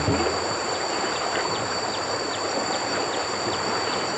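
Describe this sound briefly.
Water running steadily, with bouts of splashing.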